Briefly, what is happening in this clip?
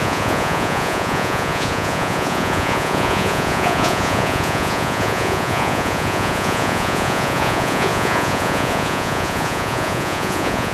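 Steady monsoon rain falling on foliage and the ground, with scattered sharper drips standing out now and then.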